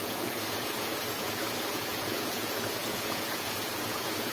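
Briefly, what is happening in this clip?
Shallow mountain stream running over rocks: a steady, even rush of water.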